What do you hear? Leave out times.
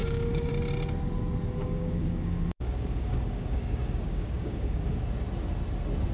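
Electric train accelerating: its motor whine rises slowly and steadily in pitch over a low rumble.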